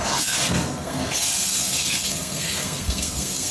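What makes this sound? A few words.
bathtub tap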